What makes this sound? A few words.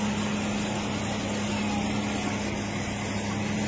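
tractor engine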